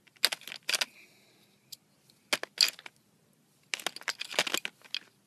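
Plastic cube pieces of a partly assembled 3x3 Rubik's cube clicking and clattering as they are handled, in several short clusters of sharp clicks separated by brief pauses.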